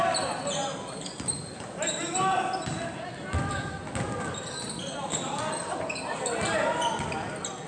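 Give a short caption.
A basketball being dribbled on a hardwood gym floor, short repeated bounces, over the chatter of spectators in a large, echoing gym.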